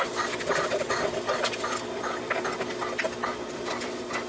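A few scattered light clicks and taps as electrical clip connectors are pushed onto fuel injectors in a bench injector tester, over a faint steady hum.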